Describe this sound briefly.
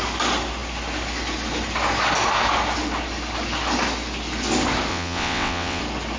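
CHI model 2250 steel sectional garage door opening under its electric opener.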